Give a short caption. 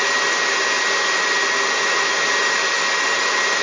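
Heat gun blowing steadily: an even rush of air with a thin, high, steady whine.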